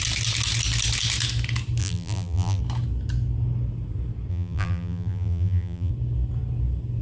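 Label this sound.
ink bottle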